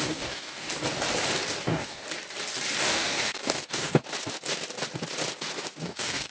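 Clear plastic wrapping being pulled off and crumpled by hand: a dense, continuous crinkling crackle that breaks off briefly near the end.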